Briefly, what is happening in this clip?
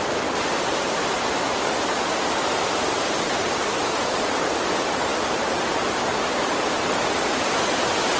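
A steady rushing noise with no pitch, rhythm or separate events, even throughout.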